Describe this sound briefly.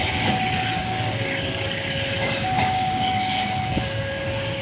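Passenger train's economy coaches rolling past close by, the wheels running loud on the rails.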